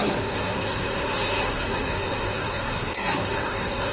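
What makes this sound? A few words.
utensil and bowl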